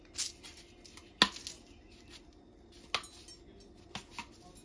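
Kitchen utensils being handled: a few separate sharp clicks and knocks, the loudest about one and a half seconds in.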